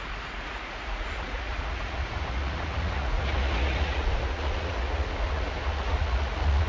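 Experimental techno: a dense, even noise texture with a deep bass rumble that swells in about one and a half seconds in and keeps getting louder.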